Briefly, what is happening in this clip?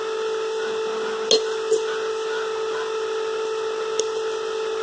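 Metal knitting needles clicking against each other.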